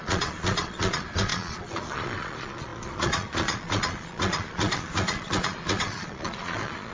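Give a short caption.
Automatic card punching machine running.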